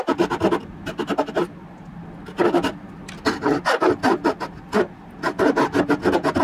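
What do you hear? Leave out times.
Fine-toothed hand saws cutting hardwood for a mitred dovetail joint: quick, even back-and-forth strokes in runs, broken by several short pauses.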